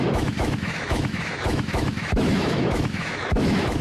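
Loud barrage of bangs: a heavy bang about every 0.6 s over a dense, continuous noisy din.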